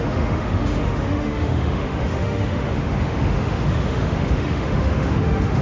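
Traffic noise on a busy city street: cars running along a multi-lane avenue, a steady, mostly low rumble with no distinct single event.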